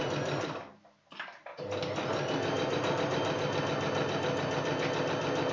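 Singer Talent sewing machine stitching at a steady speed, stopping for under a second about half a second in, then running on. Near the end the reverse button is held for the closing backstitch while the pedal stays down, so the machine runs straight into reverse without stopping.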